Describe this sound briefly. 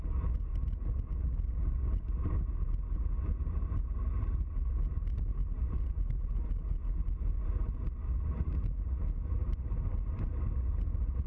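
Wind buffeting a bicycle-mounted camera's microphone on a fast road descent: a loud, steady low rumble of rushing air.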